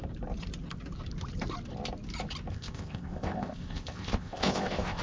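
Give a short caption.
Steady low rumble of a small outrigger fishing boat at sea, with scattered light knocks and clicks as a handline is worked over the side.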